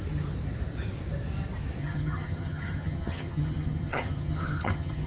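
Insects trilling steadily in a continuous high-pitched drone over a low rumble. A sharp click comes a little past three and a half seconds in, and a fainter one about a second later.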